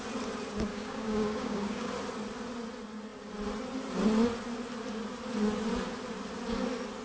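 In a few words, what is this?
honey bee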